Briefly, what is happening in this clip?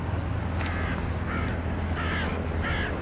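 A crow cawing.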